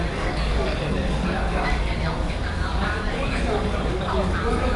Yonghe District, New Taipei City - In the restaurant
In the restaurant, Binaural recordings, Zoom H6+ Soundman OKM II
New Taipei City, Taiwan